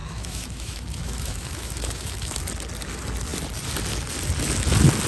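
Wind buffeting the microphone outdoors, a steady low rumble under a noisy hiss, with a stronger gust about four and a half seconds in.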